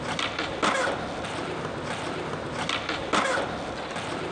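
Skateboard clacks: two pairs of sharp hits, the second of each pair about half a second after the first and the louder, over a steady background hiss.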